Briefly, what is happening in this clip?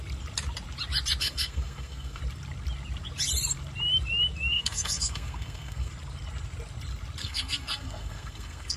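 A caged tledekan gunung (hill blue flycatcher) singing: varied phrases of quick, high chirps and sliding notes in bursts.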